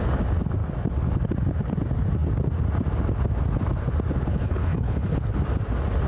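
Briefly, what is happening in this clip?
Gusty wind buffeting the microphone: a loud, steady rumble that swells and eases without a break.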